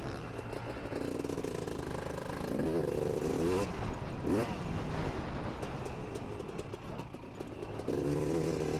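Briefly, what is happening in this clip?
Honda TRX250R ATV's two-stroke engine being ridden hard, revving up and down as the throttle opens and closes.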